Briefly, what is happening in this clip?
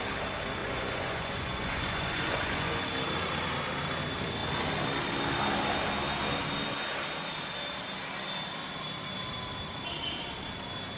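450-size flybarless RC helicopter in flight: a steady high-pitched whine from its brushless motor and drivetrain over the rotor noise, drifting slightly in pitch with the throttle.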